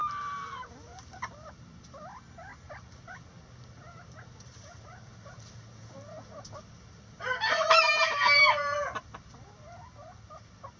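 Chickens clucking softly in short notes, with a loud rooster crow lasting nearly two seconds about seven and a half seconds in. A drawn-out call trails off about half a second in.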